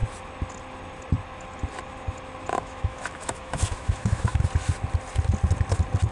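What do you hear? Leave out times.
Low steady hum with a few faint clicks.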